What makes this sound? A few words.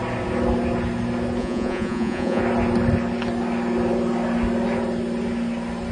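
diesel locomotive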